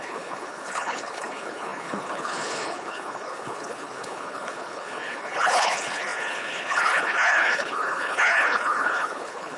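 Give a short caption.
Beach ambience: a steady wash of water under bird calls now and then.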